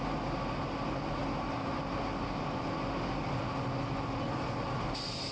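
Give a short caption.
WAG9 electric locomotive running with a loud, steady mechanical noise and low hum.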